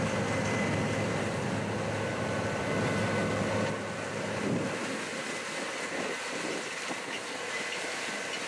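Combine harvester running while harvesting corn: a steady machinery noise with a thin high whine over it, the low rumble falling away about halfway through.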